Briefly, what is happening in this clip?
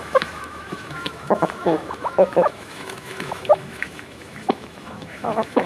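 Aseel chickens clucking.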